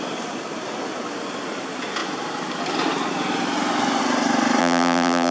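Steady outdoor background noise with a motor vehicle's engine hum that swells from about two and a half seconds in and is loudest near the end, as a vehicle passes.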